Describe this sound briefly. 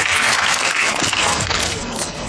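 Audience applauding.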